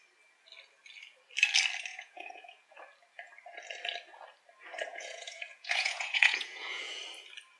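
Drinking from a glass, heard close up: a series of gulps and swallows a second or so apart, the longest and loudest near the end.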